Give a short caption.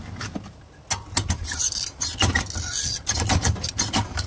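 Hands handling a cardboard tube: cardboard rustling.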